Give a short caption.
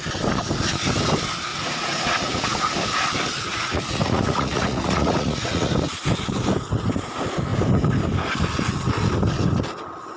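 Steady rushing hiss of water and machinery, broken by several abrupt edit cuts.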